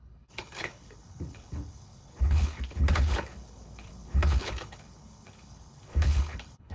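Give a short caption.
A new YCF Pilot 150e pit bike's single-cylinder four-stroke engine being kickstarted on its cold first start, with the battery dead. A series of kicks give short bursts of firing.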